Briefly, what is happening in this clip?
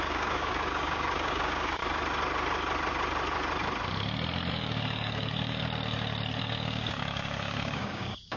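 Tractor engine running, cut into pieces.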